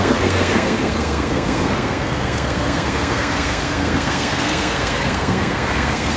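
Steady traffic on a busy city street: a low, continuous engine rumble from buses and cars.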